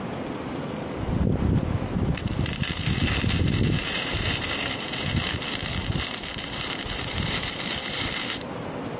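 Wire-feed welding arc laying a tack weld on steel flat bar over the seam of a shipping-container roof: a steady crackling hiss that starts suddenly and cuts off after about six seconds. Before it, a few low thumps and a rumble.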